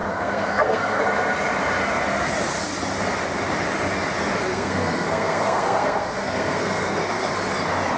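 A CrossCountry Voyager diesel-electric multiple unit running through the station: a steady rush of underfloor diesel engines and steel wheels on the rails, with a faint high-pitched wheel sound repeating at regular intervals as the carriages go by.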